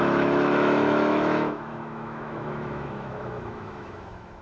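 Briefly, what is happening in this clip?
Mercedes G500 V8 with a valved Fi cat-back exhaust accelerating hard.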